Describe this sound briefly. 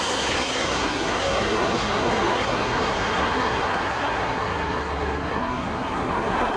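Four turbofan engines of a Boeing C-17 Globemaster III running as the jet flies low overhead on landing.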